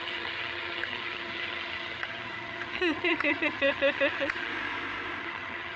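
A child's high voice giving a quick run of repeated syllables about two and a half seconds in, over a steady background hiss, with a few sharp clicks.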